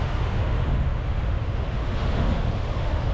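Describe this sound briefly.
Sea waves breaking and washing up on a beach, with wind buffeting the microphone in a steady low rumble.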